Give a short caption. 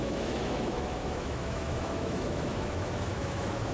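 Loud, steady rush of choppy sea water and a large ship's bow wave breaking, with wind and a low rumble underneath.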